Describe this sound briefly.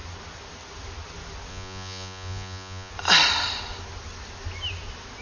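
Outdoor ambience with a steady low buzz, like a flying insect, over a low wind rumble on the microphone.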